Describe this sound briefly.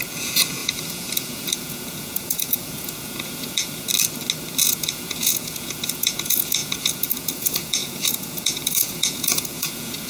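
Thin metal pry tool scraping and clicking against a smartphone frame as a glued flex cable is lifted away.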